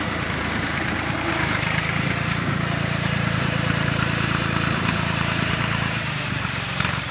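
Fiat 4550 tractor engine running as the tractor drives slowly on gravel. The engine hum grows stronger from about one and a half seconds in and eases off again near the end.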